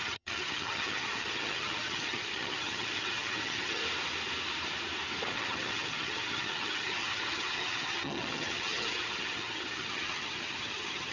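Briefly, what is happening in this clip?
Sawmill band saw running and cutting merbau hardwood planks: a loud, steady, dense industrial noise, broken by a few momentary dropouts.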